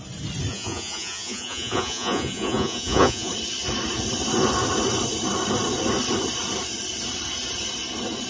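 Gas torch flame hissing steadily as it heats a rusted exhaust manifold bolt, with a few short crackles, the sharpest about three seconds in.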